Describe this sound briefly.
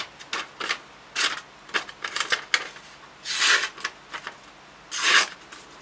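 Hand-made hunting knife slicing through sheets of paper: a run of short, crisp cuts at uneven intervals, a few of them longer drawn slices. Clean paper cuts like these show a sharp edge.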